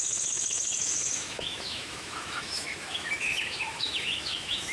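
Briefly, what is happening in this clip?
Wild birds singing and calling.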